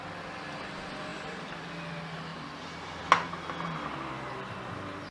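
One sharp metallic click with a short ring about halfway through, from the scooter's kick-start lever mechanism being handled during lubrication, over a steady low hum.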